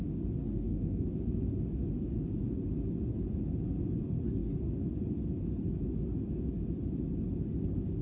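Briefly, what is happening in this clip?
Steady low rumble of engine and airflow noise in the passenger cabin of an Airbus A320-family airliner in flight on its descent.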